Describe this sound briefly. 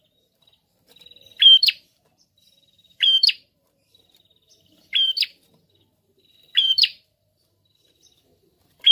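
Caged ashy tailorbird calling.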